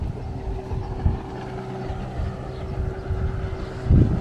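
Outboard motor of a small boat passing on the river, a steady drone. Two low thumps come through, about a second in and, louder, near the end.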